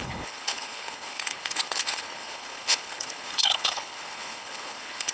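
Light clicks and rattles of resin model parts and a small hex key as screws are undone and the frame of a prop pistol is taken apart, coming in several short clusters.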